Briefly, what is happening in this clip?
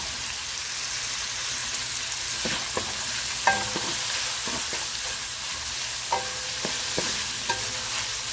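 Chopped bacon sizzling in a metal wok as it renders its fat, with a steady high hiss. A wooden spatula stirs it, scraping and knocking against the pan now and then.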